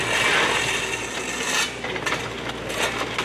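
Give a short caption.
Bobcat E35 compact excavator's diesel engine running steadily with a hydraulic hum while it breaks up wooden house debris.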